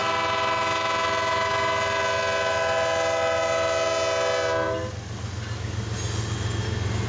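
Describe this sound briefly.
Locomotive air horn sounding a chord of several tones.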